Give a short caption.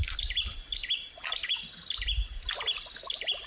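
A bird chirping.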